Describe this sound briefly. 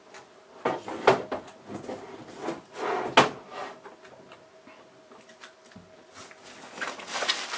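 Steel case of a Cisco 2811 router handled and set down, with scattered knocks and clunks.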